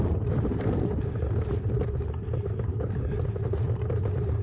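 Wind rumbling on the microphone, with rolling noise from a touring bicycle being ridden: a loud, steady low rumble with a constant hum through it.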